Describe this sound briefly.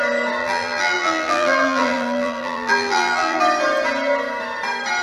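A ring of eight church bells, six Warner bells of 1913 with two newer trebles, being rung in change ringing. The bells strike one after another in a steady even rhythm, in repeated descending runs that shift order from row to row.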